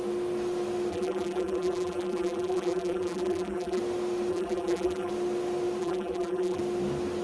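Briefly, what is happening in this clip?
A shop dust collector running with a loud, steady hum.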